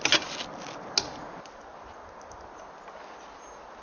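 Steel chain links clinking and rattling against each other several times in the first second or so, then only a faint steady background.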